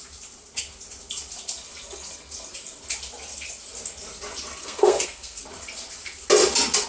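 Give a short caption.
Metal cooking pots and a spoon clanking and scraping.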